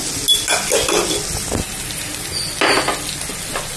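Chicken frying with a faint sizzle in a stainless steel pressure cooker, with about five sharp clinks and knocks of metal utensils against the pot, the loudest near three seconds in.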